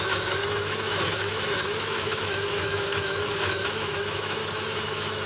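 Electric countertop jug blender switched on and running steadily at speed, its motor whirring as the blades blend frozen fruit, spinach and milk into a smoothie.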